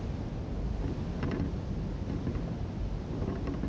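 Wind rumbling on the microphone outdoors, a steady rush, with faint scuffs as a folding e-bike's tire churns through muddy grass under throttle.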